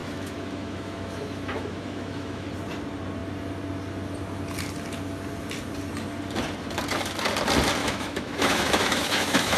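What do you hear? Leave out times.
Doosan tracked excavator's diesel engine running steadily while its bucket tears apart a wood-framed house, with repeated cracking of breaking timber and crashes of falling debris.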